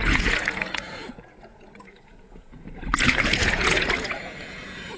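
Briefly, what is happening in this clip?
Scuba diver's breathing heard underwater.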